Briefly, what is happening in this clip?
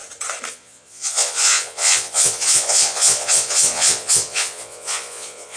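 Threaded end cap of a SENA Prism tube camera being screwed onto the camera body by hand.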